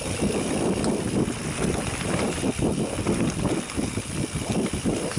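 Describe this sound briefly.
Mountain bike riding down a dirt trail: tyres rolling over the dirt and the bike rattling over bumps, with wind buffeting the microphone.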